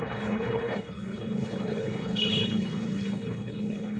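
Steady low mechanical hum, swelling slightly in the middle, with a brief high-pitched tone about two and a half seconds in.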